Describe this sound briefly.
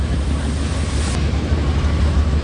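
Wind buffeting the microphone.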